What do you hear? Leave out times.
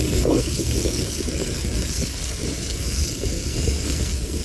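Bicycle rolling along a dirt track covered in fallen leaves: tyres crackling over the leaves and ground.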